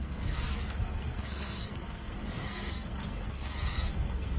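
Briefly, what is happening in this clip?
Wind rumbling on the microphone of a small sailboat under way over choppy water.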